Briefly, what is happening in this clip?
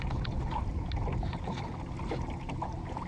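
Small electric-powered dinghy under way on choppy water: water lapping and splashing against the hull, with many small slaps.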